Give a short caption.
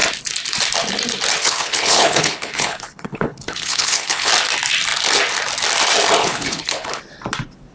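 Foil wrappers of Topps Bowman Draft Jumbo card packs crinkling as they are handled and torn open by hand, in three long bursts with short breaks.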